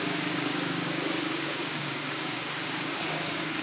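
Steady outdoor background: a low droning hum under an even hiss, with a few faint high chirps.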